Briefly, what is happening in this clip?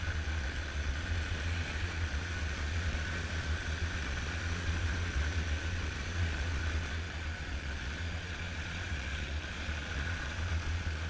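Yamaha Fazer 250 single-cylinder engine running steadily at road speed, with heavy wind rumble on the microphone. The sound grows slowly louder as the bike speeds up.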